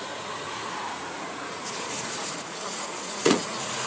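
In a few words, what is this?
fly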